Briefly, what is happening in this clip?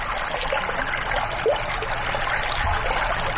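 Water flowing and trickling steadily, with small irregular splashes and gurgles.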